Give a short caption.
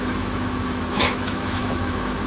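Hotpoint Ultima WT960G washing machine drum turning, with a steady motor hum and a few sharp knocks.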